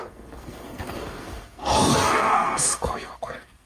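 A person's breathy, whispered exclamation, about two seconds in and lasting about a second.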